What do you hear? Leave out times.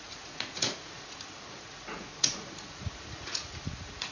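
Clicks, snaps and knocks from a Sharp LED TV's panel frame and bezel being pried apart by hand, coming at irregular intervals with a few louder snaps.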